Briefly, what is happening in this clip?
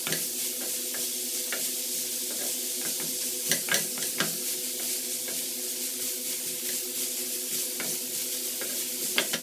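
Julienned carrots and green beans sizzling in oil in a ceramic-coated frying pan while a wooden spatula stirs them, knocking and scraping against the pan in frequent short strokes. The vegetables are being sautéed briefly, only half-cooked so they stay crunchy.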